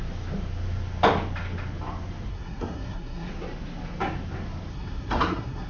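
A few light knocks and rattles of a plastic car bumper cover being handled and set down on the floor, the loudest about a second in, over a steady low hum.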